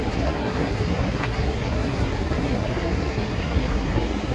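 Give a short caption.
Steady outdoor rushing noise with a deep rumble underneath, unbroken throughout.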